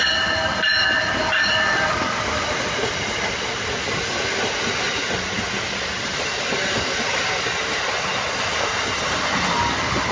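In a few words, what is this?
passenger train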